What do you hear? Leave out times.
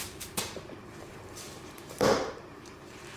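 Paint being flung and slapped onto a canvas with a stick: a few sharp splats and taps.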